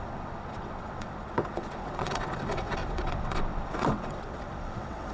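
Plastic armrest trim being pressed into a first-generation Mini door card: a few light plastic clicks and rubs, then one sharp click about three and a half seconds in as it clips into place.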